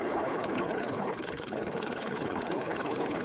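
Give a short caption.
Single-cylinder diesel engine of a two-wheel walking tractor running steadily under load as the mud-clogged tractor works through a wet rice field.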